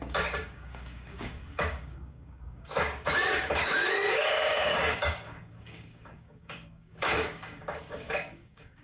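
Yellow cordless drill running into wood for about two seconds, its motor pitch rising as it spins up. Light clicks and knocks of wooden parts being handled come before it, and a single knock follows.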